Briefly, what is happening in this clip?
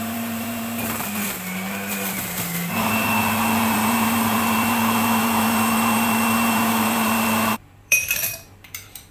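Electric juicer motor running steadily, its pitch sagging briefly as a carrot is pushed down the chute.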